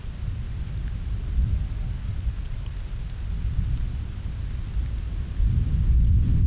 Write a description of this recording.
Desde lo alto de una pequeña colina en la encrucijada del sendero hacia Santa Perpetua se siente acercándose una tormenta.